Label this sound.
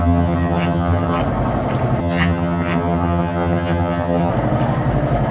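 machine hum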